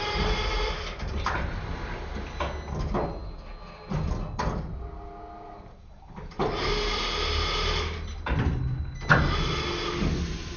Franclens, France - Cheese making
In the "fromagerie Gojon", people are making traditional cheese called Comté Pyrimont. It's a 45 kg cheese, which needs 18 to 24 months refinement. This cheese is excellent and has a very stong odour. Here, a machine is turning each cheese, brush it with water and salt, and replace it back to the good place.
Challonges, France